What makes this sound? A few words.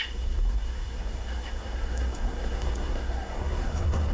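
cockatiel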